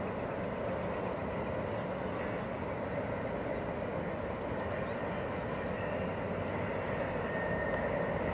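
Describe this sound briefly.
Distant freight train approaching, led by two GE diesel locomotives (a CP ES44AC and a UP AC45CCTE): a steady rumble of engines and rolling cars with a steady high whine over it.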